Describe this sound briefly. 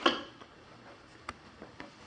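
Scattered light clicks and knocks.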